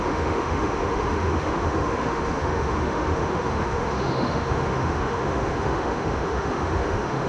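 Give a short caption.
Steady rush of a shallow trout river running over a riffle, heard close up.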